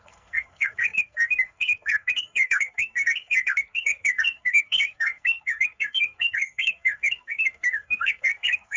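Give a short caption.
Yellow-vented bulbul (trucukan) calling: runs of rapid, repeated bright chirps.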